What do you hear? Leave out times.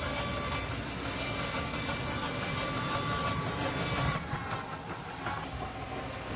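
A band sawmill blade sawing lengthwise through a log: a loud, steady, hissing cutting noise over the machine's running.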